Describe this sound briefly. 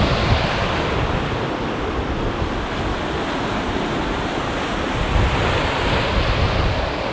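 Sea surf washing steadily on the shore, with wind buffeting the microphone in low, uneven gusts.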